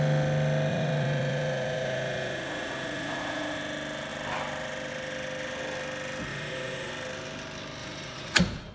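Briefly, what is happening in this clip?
Electric drive of a Haagen & Rinau Unimix universal mixer starting with a click and running with a steady hum that slowly fades.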